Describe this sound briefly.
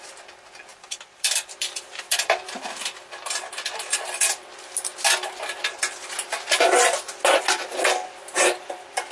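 Metallic clinks, taps and scrapes from hands handling a sheet-metal furnace blower housing and its squirrel-cage wheel during reassembly. The sounds come in clusters with short pauses between them.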